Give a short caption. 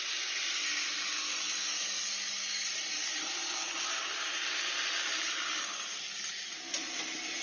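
Electric motor and gearing of an H0-scale model tram with a Bec-Kits drive, whirring steadily as the tram runs along the layout track.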